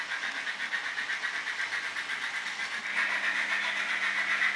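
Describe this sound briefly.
HO scale model trains running on the layout: a steady whirring hiss from their small electric motors and wheels on the rails, with faint fine ticking.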